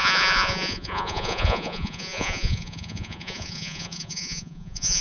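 Spinning reel cranked under load as a hooked red drum is reeled in: its gears and handle give irregular ticking and clicking.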